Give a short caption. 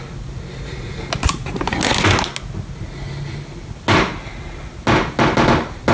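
Grocery packaging being handled: a scattering of short plastic rustles and light knocks against a counter, about eight separate bursts.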